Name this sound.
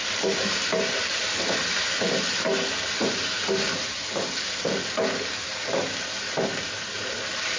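stirring pan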